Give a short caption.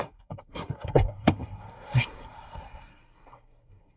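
Pickup truck door being opened and shut as the driver gets out: a run of clicks and knocks.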